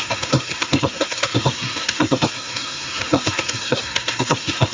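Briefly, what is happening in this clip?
Kitchen knife chopping green chillies on a cutting board.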